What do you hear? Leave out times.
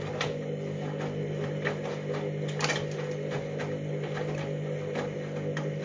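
Candy washing machine running mid-cycle: a steady mechanical hum with a few faint light clicks.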